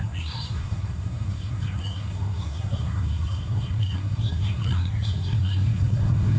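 A low engine rumble that grows louder toward the end, with small birds chirping over it and a quick run of repeated chirps near the middle.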